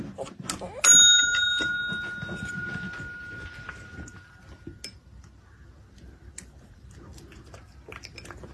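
Tabletop service bell struck once about half a second in: a bright ring that fades away over about three seconds. Soft scattered taps and clicks follow.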